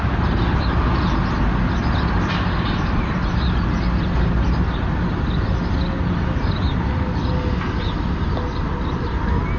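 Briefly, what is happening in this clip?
Many short, high bird chirps over a steady low rumble and hiss.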